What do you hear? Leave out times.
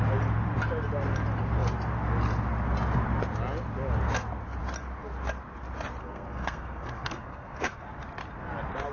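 Outdoor ambience.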